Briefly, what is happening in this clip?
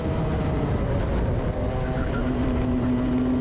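Two-stroke racing kart engine running at high revs.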